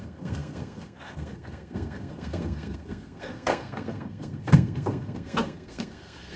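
Footsteps coming down a staircase, with a few irregular sharp knocks and thumps; the loudest comes about two-thirds of the way through.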